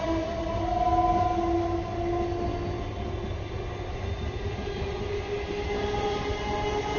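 Electric multiple-unit local train running past, a low rumble under a steady whine from its traction motors that drifts slowly in pitch.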